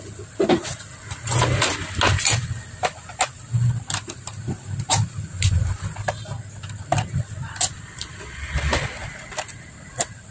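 Irregular clicks and light knocks of a plastic laptop being turned over, set down on a desk and handled with a screwdriver at its bottom-case screws, the loudest knocks about one and a half to two and a half seconds in.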